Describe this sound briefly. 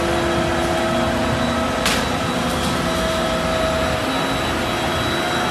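FDNY fire trucks running at a working fire: a steady diesel engine drone with a constant high whine on top. A few sharp knocks break through.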